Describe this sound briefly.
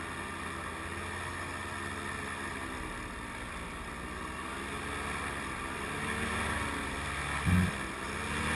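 Paramotor engine and propeller running, the pitch rising and falling several times as the throttle is worked.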